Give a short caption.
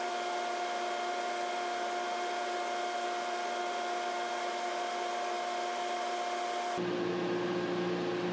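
A steady electric-motor whir with a constant whine over a noisy hiss.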